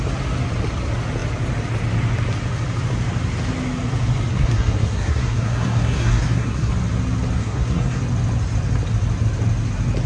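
Street traffic noise: a steady low hum of road vehicles running and idling.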